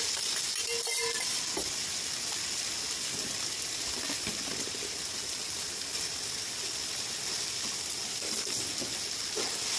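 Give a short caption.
Stir-fry of pork, bamboo shoots and rape blossoms sizzling with a steady hiss in a frying pan as sauce is poured in and the food is stirred and tossed.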